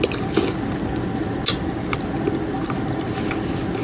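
A person eating from a bowl with a spoon: quiet chewing and mouth sounds, with a few small clicks and one sharp click about one and a half seconds in.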